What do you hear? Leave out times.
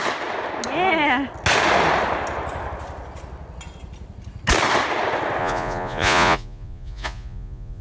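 Four shotgun shots at sporting clays, fired as two report pairs.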